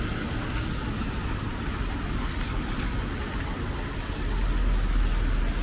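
Road traffic on a wet city street: a steady rush of tyres and engines, with the low rumble swelling louder about four and a half seconds in.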